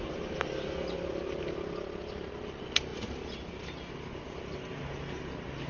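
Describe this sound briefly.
Bypass pruning shears snipping bougainvillea shoot tips.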